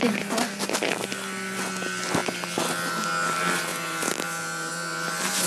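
Electric hair clippers buzzing steadily as they run over a dog's fur, with small handling clicks and a sharp knock about four seconds in.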